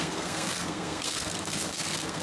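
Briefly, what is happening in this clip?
Clothes and plastic garment bags rustling and crinkling in irregular bursts as a pile of clothing is rummaged through by hand.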